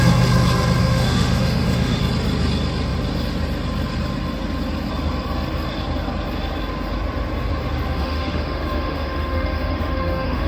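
BNSF freight train with a diesel locomotive passing and pulling away: the low engine drone and rail rumble fade steadily, then cut off suddenly near the end.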